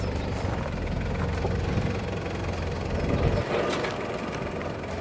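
Toyota Land Cruiser Prado 90 engine running at low revs as the 4x4 crawls up a rocky dirt track, with loose stones crunching under the tyres. The deep engine note drops away about three and a half seconds in.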